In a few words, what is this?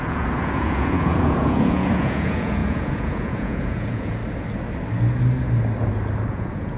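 ambient noise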